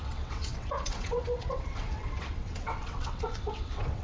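Short clucking animal calls, a few quick notes about a second in and another group near the end, over faint clicks.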